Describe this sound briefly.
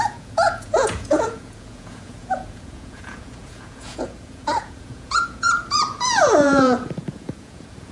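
One-month-old sheepadoodle puppies playing, giving many short yips and whimpers.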